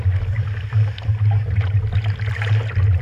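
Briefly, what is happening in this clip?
Choppy sea water sloshing and slapping against a floating jet ski's hull, with a continuous low rumble and irregular splashes.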